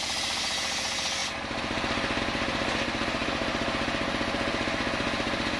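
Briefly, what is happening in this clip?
Homemade engine-driven table circular saw ripping a coconut log lengthwise.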